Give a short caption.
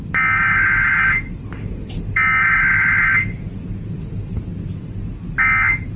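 Emergency Alert System SAME data bursts played through a TV speaker, marking a Required Weekly Test.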